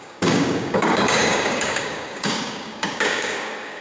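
Metal frame of a Thule tow-ball bike carrier clanking and rattling as it is handled and set onto the car's tow ball: one heavy clank about half a second in, then four or five more knocks, each ringing briefly.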